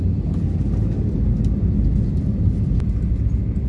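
Cabin noise of an Airbus A320-family airliner on its landing rollout, with the ground spoilers up: a loud, steady, deep rumble of engines and wheels on the runway.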